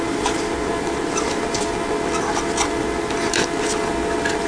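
A few faint clicks and light scraping of a screwdriver turning the screws in the back of a steel three-jaw lathe chuck, the clearest click about three and a half seconds in.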